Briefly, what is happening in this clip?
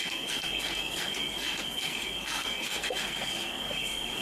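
Crickets trilling steadily in a night-time ambience, with a few soft clicks scattered through it.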